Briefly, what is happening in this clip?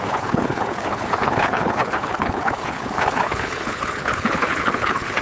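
Steady rushing wind and rain noise on the microphone of a camera riding on a moving motorcycle, full of fine crackle, with no clear engine note standing out.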